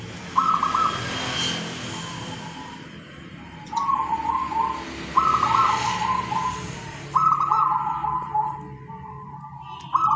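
A caged zebra dove (perkutut) of the local strain cooing: five rolling coo phrases, each opening on a higher note and stepping down, about every two seconds.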